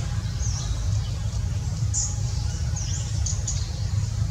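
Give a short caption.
Outdoor ambience: a steady low rumble with scattered short, high-pitched chirps and squeaks from small animals.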